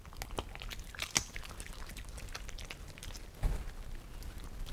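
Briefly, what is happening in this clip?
Italian greyhounds crunching and chewing popcorn close to the microphone, a dense run of sharp crackling bites.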